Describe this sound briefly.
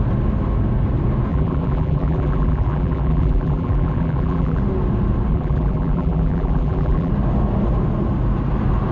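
Steady tyre and engine noise inside a car's cabin while it drives along a motorway. The noise is even and heaviest in the low end, with a faint steady hum above it.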